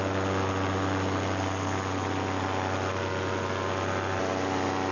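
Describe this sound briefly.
Paramotor engine and propeller running steadily in flight.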